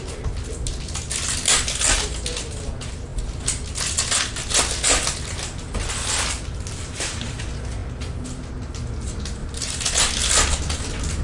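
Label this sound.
card pack wrapper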